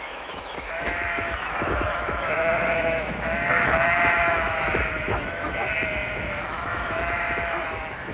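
A flock of sheep bleating, many calls overlapping, starting about a second in.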